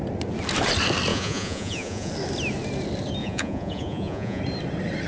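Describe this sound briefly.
Several faint, short bird calls over a steady low background noise.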